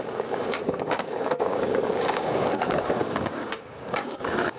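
Skateboard wheels rolling on rough concrete, a steady grinding roll peppered with sharp clicks from cracks and grit. The roll drops away about four seconds in, followed by a couple of sharp clacks of the board.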